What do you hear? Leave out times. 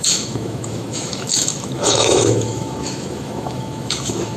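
Close-miked eating of a Nepali rice meal.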